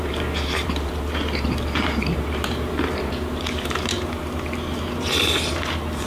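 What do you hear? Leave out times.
Close-miked biting and chewing of crispy fried chicken: irregular crunches and crackles of the breading.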